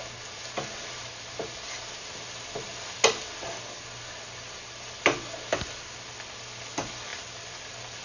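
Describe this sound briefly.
Bean sprouts and tofu sizzling in a frying pan as they are stir-fried.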